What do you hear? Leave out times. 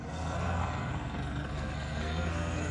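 Powered parachute's engine and propeller droning as it flies low past.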